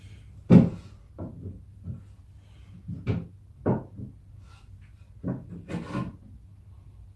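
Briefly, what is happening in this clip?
Pine boards shifted and set down on a wooden box, giving an irregular series of light wooden knocks and sliding rubs.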